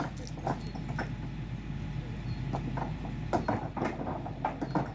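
Steady low running of the Caterpillar excavator's diesel engine, with irregular sharp clacks and knocks of stone paving blocks being handled and set in place.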